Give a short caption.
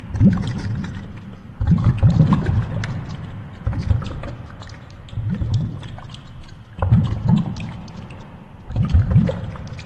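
Underwater water noise.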